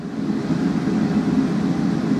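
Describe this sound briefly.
A hammer strikes the hot steel hook on the anvil in scattered blows and clinks, over the steady roar of a gas forge. The roar drops out briefly several times.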